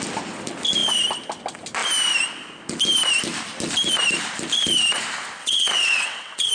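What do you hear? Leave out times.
Consumer fireworks going off: crackling pops from a burst.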